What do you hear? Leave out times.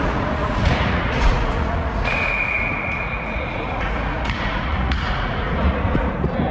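Ice hockey play in an indoor rink, heard from the stands: voices calling out over a steady hall noise.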